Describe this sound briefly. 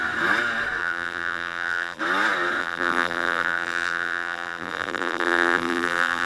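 1989 Honda CR250's single-cylinder two-stroke engine, heard from onboard the bike, revving up and falling back again and again as the rider works the throttle and gears around a motocross track.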